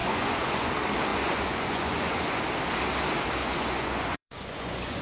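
River water rushing steadily. It cuts off abruptly about four seconds in and resumes a little quieter.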